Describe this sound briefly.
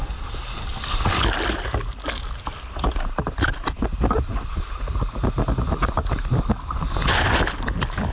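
Wind buffeting an action camera's microphone on a stand-up paddleboard riding surf, with water sloshing and rushing around the board.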